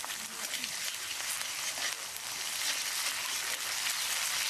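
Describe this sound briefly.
Sliced onions frying in hot oil in a steel karahi.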